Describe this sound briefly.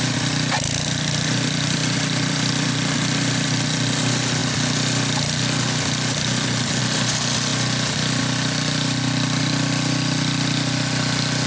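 Two-stage snow blower's small gasoline engine running steadily.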